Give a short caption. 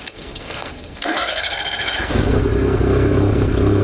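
A 2004 Honda BF40 four-stroke three-cylinder outboard starts for the first time since it was sunk. After a few clicks.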